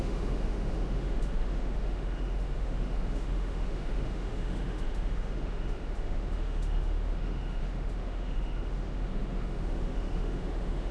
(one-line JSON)
{"title": "Unnamed Road, Malton, UK - inside church porch ... outside storm erik ...", "date": "2019-02-09 07:20:00", "description": "inside church porch ... outside .. on the outskirts of storm erik ... open lavaliers on T bar on tripod ... background noise ... the mating call of the reversing tractor ...", "latitude": "54.12", "longitude": "-0.54", "altitude": "84", "timezone": "Europe/London"}